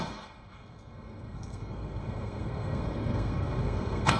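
Two pistol shots from a compact semi-automatic handgun, about four seconds apart, each a sharp crack with a short echo across the range, over a steady low rumble.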